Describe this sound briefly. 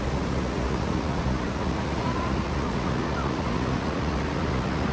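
Steady rush of ocean surf on a sandy beach, with wind buffeting the microphone.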